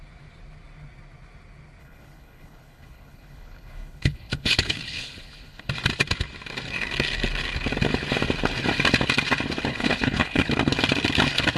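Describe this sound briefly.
Munitions disposal burn of a pile of unserviceable ammunition, including 20mm and 5.56 NATO cartridges.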